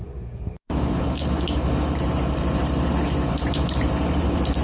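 Kitchen faucet running a thin stream into a sink, with a steady splashing hiss and irregular sharp drips and splashes. It starts suddenly about a second in, after a short quiet stretch.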